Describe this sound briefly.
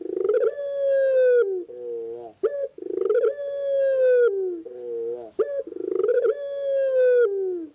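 Barbary dove (ringneck dove, the Indonesian puter) cooing loudly and close.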